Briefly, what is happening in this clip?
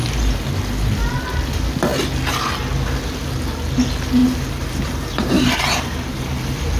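A spatula stirring corn flakes through a potato-and-tomato curry cooking in a frying pan.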